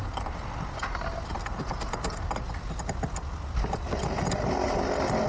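Hand tools clicking and knocking on metal at an outboard motor's mounting bracket, as light irregular clicks. About three and a half seconds in, a denser run of clicks comes as a ratchet wrench is worked.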